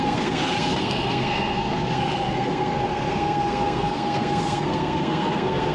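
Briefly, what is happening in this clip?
Lorry's diesel engine and drivetrain heard from inside the cab while the truck turns slowly at low speed: a steady drone with a constant whine over it.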